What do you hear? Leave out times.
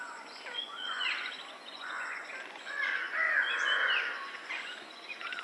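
A chorus of frogs calling.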